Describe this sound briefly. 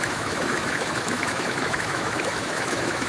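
Shallow rocky forest stream running steadily over stones, an even rushing babble of water.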